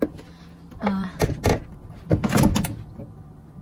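A hand pressing and tapping the control panel of a Power AirFryer Pro air fryer oven, giving a run of sharp clicks and knocks. The loudest knock comes about two and a half seconds in.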